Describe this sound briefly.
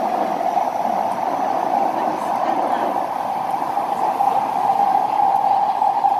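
Singapore MRT train running, heard from inside the passenger car.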